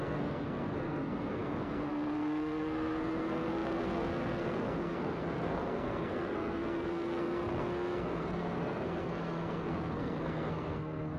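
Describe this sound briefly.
Yamaha RD350's freshly rebuilt two-stroke twin running on the move. Its note climbs under acceleration and drops sharply at gear changes.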